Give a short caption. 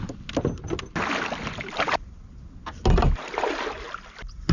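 Water splashing and sloshing around a kayak in uneven bursts.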